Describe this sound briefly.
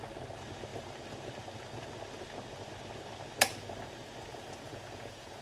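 Tefal electric kettle heating water, a steady rumbling and bubbling as it nears the boil.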